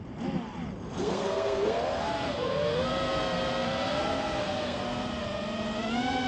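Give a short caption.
Spedix Black Knight 210 racing quadcopter's brushless motors and propellers whining in flight.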